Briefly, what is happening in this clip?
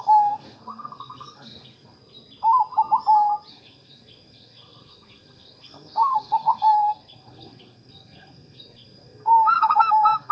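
Zebra dove (perkutut) cooing.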